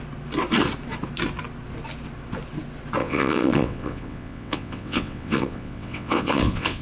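Scissors cutting the packing tape along a cardboard box's seam: irregular scrapes, snips and cardboard rustles, with louder bursts of scraping about three and a half seconds in and again near the end.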